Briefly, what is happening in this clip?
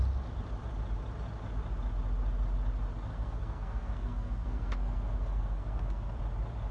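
2016 Freightliner Cascadia's diesel engine idling steadily.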